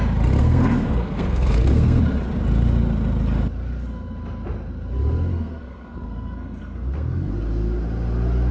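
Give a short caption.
Hyundai LPG forklift engine running and revving as the forklift drives and lifts pallets, with its reversing beeper sounding in short spells and several sharp clanks from the forks and pallets.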